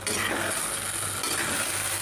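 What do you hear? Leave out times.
Maggi noodles sizzling in a black kadai on a gas stove, stirred and scraped with a metal slotted spoon.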